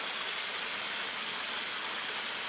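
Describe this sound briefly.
Waterfall: a steady rush of falling water that holds even throughout.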